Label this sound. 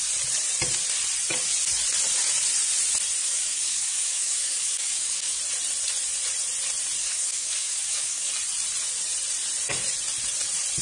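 frying onion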